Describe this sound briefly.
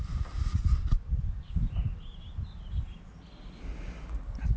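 Low rumble of wind and handling noise on a body-worn camera's microphone as the wearer moves about.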